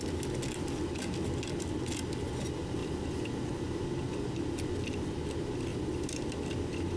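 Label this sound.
screws and screwdriver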